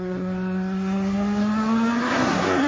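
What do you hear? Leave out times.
BMW M2's turbocharged N55 straight-six, on an MHD Stage 2+ tune with a catless downpipe and performance exhaust, pulling hard. The engine note climbs in pitch and drops sharply at each upshift, over two full-throttle runs.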